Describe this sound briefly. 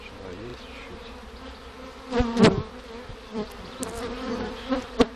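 Honey bees of an opened hive buzzing in a steady hum, with occasional wooden knocks and scrapes as hive frames are lifted out and handled.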